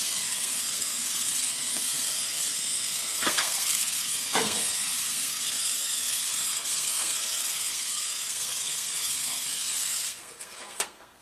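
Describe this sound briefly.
FTC competition robot's electric motors whirring in short bursts as it drives.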